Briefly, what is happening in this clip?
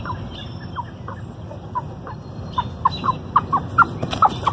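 Chickens clucking.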